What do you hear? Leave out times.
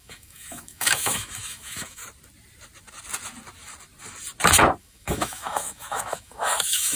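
Paper pages of a hardcover junk journal being turned and handled.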